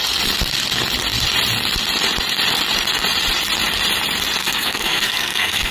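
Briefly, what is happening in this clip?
Stick (shielded metal arc) welding on steel plate.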